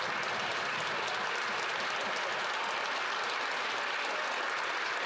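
Members of Parliament applauding in the House of Commons chamber: many hands clapping at once in a steady, dense patter.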